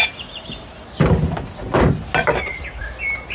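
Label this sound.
knife chopping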